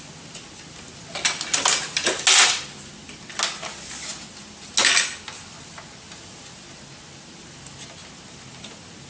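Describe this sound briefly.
A dozen or so sharp plastic clicks and snaps at irregular intervals as the plastic scanner frame of an HP F2410 all-in-one printer is pried and levered apart with a screwdriver and pry tool.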